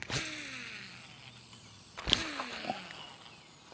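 Two casts with a fishing rod and reel: each starts with a sharp snap and is followed by the reel's spool whirring, falling in pitch over about a second as it slows. The second cast is the louder.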